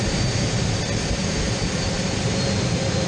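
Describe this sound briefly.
Aero L-29 Delfín's Motorlet M-701 turbojet running steadily in flight, heard inside the cockpit as a constant rush of engine and airflow noise.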